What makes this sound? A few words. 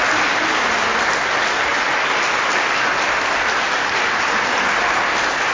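applause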